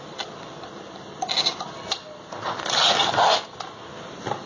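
Metal spoons clinking against a stainless-steel mixing bowl: a few light taps, then a louder jangling rattle of about half a second a little after the middle.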